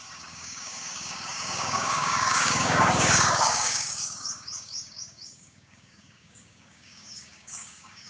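A motor vehicle passes, its engine sound swelling to a peak about three seconds in and fading away soon after. Birds chirp in a quick run of short high notes just after it passes, and a few more chirp near the end.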